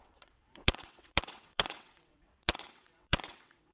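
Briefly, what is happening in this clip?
Semi-automatic pistol fired in quick pairs.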